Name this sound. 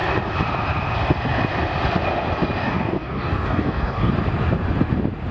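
jet airliner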